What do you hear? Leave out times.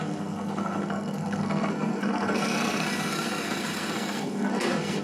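Benchtop drill press motor starting up and running steadily while a twist bit bores into a wooden block.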